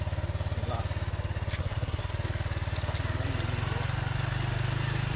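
Small motorcycle engine running steadily under light throttle as the bike rides along; its separate exhaust beats quicken into a smooth, even hum right at the start.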